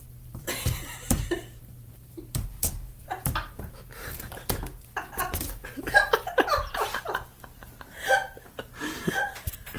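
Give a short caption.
A person laughing in short bursts and breathing, mixed with sharp taps and knocks from a kitten's paws striking a wall.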